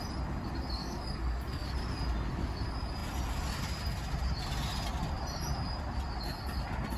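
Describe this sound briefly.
Passenger cars of a slow-moving train rolling past in a backing move: a steady low rumble from the wheels and trucks, with some wheel squeal and clickety-clack over the rail joints.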